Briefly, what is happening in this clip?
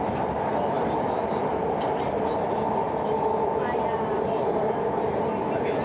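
A BART train car running at speed, heard from inside: a steady, loud rail noise with a constant two-note hum.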